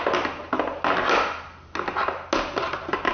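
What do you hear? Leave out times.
Plastic parts of robot vacuum cleaners being handled: a cleaning brush tool and the dustbins taken out and put back, giving a string of separate clicks, knocks and short scrapes with short pauses between them.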